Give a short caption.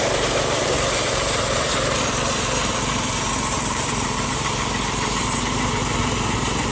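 Walk-behind concrete power trowel's small petrol engine running steadily while its rotating blades float the wet slab, the loudness swelling and easing a little as the machine is steered.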